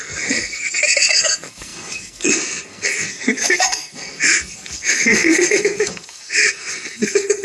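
Repeated short bursts of laughter, a toddler's giggling among them.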